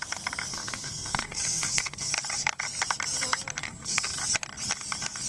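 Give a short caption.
Aerosol can of Majic tractor and implement spray enamel hissing steadily as paint is sprayed onto a tractor hood.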